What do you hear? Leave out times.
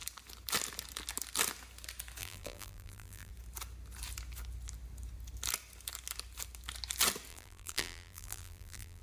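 Blue slime being squeezed from plastic piping bags and kneaded by hand: sticky crackles, pops and crinkles in quick irregular succession.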